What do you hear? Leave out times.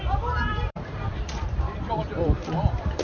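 Distant shouts and calls from rugby players and spectators, too far off for words to be made out, with scattered short knocks.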